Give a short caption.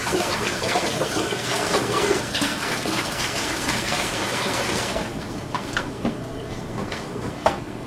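Plastic bag of English muffins crinkling and crackling as it is opened and handled.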